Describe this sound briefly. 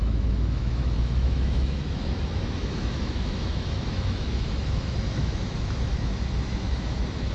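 Steady city street noise: a low rumble of traffic and wind on the microphone, with no distinct events.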